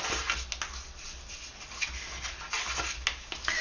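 Bone folder rubbing along the scored fold lines of a cardstock card base, burnishing the creases flat in a series of faint scraping strokes.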